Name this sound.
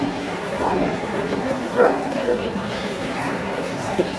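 dog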